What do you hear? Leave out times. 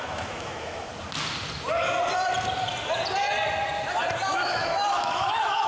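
Volleyball play in a gymnasium: players shouting and calling, with a few sharp smacks of the ball being served and hit, echoing in the hall.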